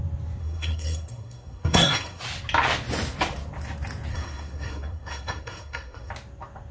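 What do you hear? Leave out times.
Scattered clicks and knocks of small parts and hand tools being handled on a workbench as a fuel tank's fitting and washer are refitted.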